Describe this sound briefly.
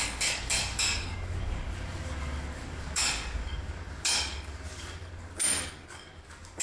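Hammer blows ringing on metal.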